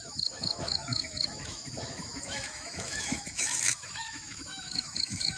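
A dog ripping and chewing at dry coconut husk fibre, with a louder crackling rip about three and a half seconds in. Crickets chirp in a steady pulse, about five a second, behind it.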